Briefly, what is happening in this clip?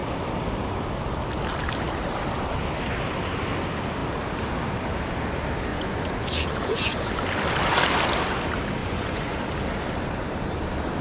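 Wind buffeting the microphone over a steady low rush of surf and sea water on a reef.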